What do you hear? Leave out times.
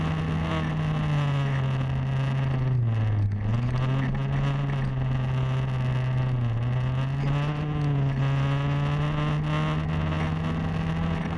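Snowmobile engine running continuously, its pitch rising and falling as the throttle is worked.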